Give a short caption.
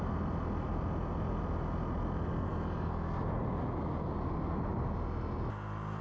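CFMOTO CForce 600 ATV's single-cylinder engine running steadily under way on a gravel trail.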